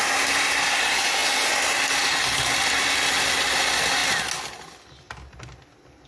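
Moulinex electric hand mixer running steadily with a constant whine, its beaters whisking runny egg batter in a plastic bowl. It is switched off about four and a half seconds in and the motor winds down, leaving only a few faint knocks.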